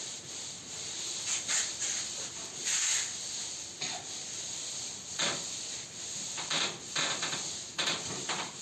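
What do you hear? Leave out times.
Hand-held whiteboard eraser rubbing across a whiteboard in repeated wiping strokes, with a few short louder knocks and swipes scattered among them.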